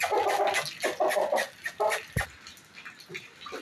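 Aseel rooster giving three short calls in quick succession in the first two seconds as it is handled, with a single dull thump a little after the middle.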